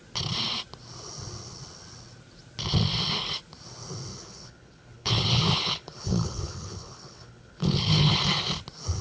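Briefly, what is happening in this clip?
Large dog snoring through its open mouth in deep sleep.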